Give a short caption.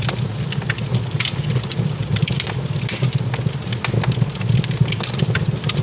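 Wood fire in an open fireplace crackling, with frequent irregular sharp pops and snaps over a steady low rumble.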